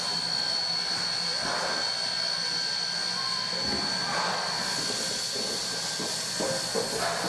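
NZR A class 4-6-2 steam locomotive A428 standing and hissing steam steadily, with a thin high whistle-like tone held in the hiss and no exhaust beats.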